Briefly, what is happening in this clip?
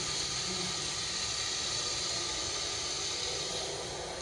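Steady hiss, the background noise of a television's soundtrack picked up through a camera microphone.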